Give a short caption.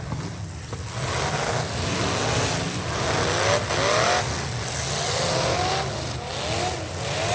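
Several V8 demolition derby car engines revving hard, their pitch climbing and falling again and again, over a steady low rumble. A few sharp crashes of cars ramming each other cut through.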